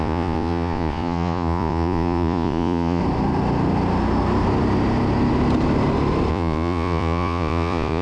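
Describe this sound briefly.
Racing kart's engine running under a driver's onboard camera, its note rising and falling with throttle through the corners.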